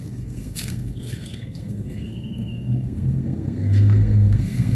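A low steady rumble that swells about four seconds in, with a few faint rustles of torn paper scraps being handled and dropped into a tub of water.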